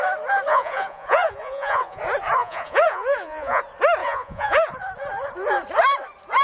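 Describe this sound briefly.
A team of sled dogs yapping, barking and whining over one another in a near-constant clamour.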